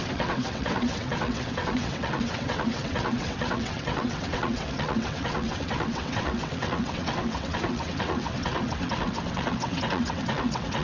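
Old Ruston Hornsby-pattern 35 hp stationary diesel engine running steadily, with a fast, even mechanical clatter.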